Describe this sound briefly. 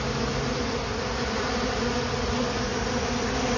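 Steady humming buzz of many honeybees crowding out on the face of a hive to cool off on a hot day.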